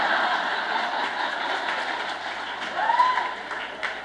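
Audience in a hall applauding and laughing after a stand-up punchline, an even wash of clapping that slowly dies away near the end, with a single voice rising out of the crowd about three seconds in.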